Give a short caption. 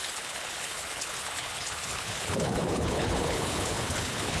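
Heavy rain falling steadily.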